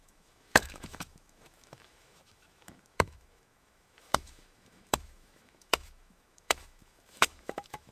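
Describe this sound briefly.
Small hatchet chopping firewood into kindling.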